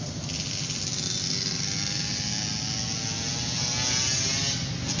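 Small 50cc and 65cc youth motorcycles lapping an indoor dirt track, their engine buzz rising and falling in pitch in the second half as a bike speeds up and eases off. A steady low hum sits under it throughout.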